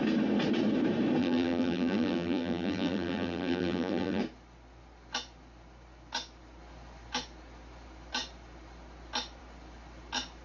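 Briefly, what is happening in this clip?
Renpho White Noise Sleep Machine playing its sound tracks through its speaker.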